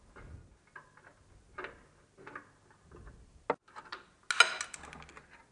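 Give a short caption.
Metal hand tools clinking and scraping on a scooter's front shock absorber as its top mounting nuts are worked loose: irregular sharp clicks and rattles.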